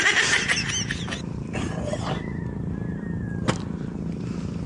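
A person's voice in a short vocal burst of quickly repeating pulses lasting about a second and a half, then a low steady background with a few faint clicks.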